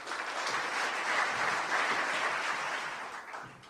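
Audience applauding, starting all at once and dying away near the end.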